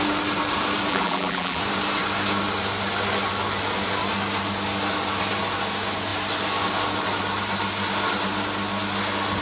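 Jinhengli PC 5065 plastic crusher running steadily with no material being crushed: its electric motor and rotor give an even hum with no knocks or crunching.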